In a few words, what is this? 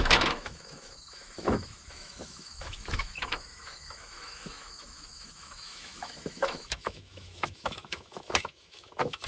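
ladder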